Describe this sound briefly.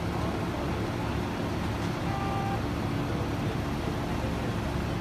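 Diesel engine of a fire truck idling, a steady low hum.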